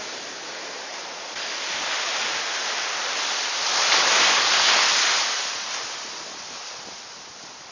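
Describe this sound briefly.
Ocean surf breaking and washing up a sandy beach.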